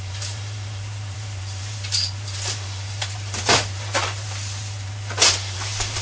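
A steady low electrical hum under a scatter of sharp knocks and clicks from handling and movement, the two loudest about a second and a half apart in the middle. The hum cuts off near the end.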